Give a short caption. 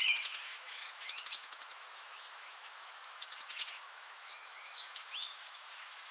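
Fire-breasted flowerpecker singing.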